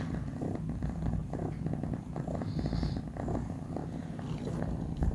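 Domestic cat purring steadily, a quiet low continuous rumble.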